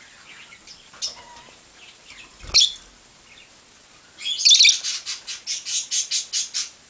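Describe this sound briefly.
Peach-faced lovebird flock calling.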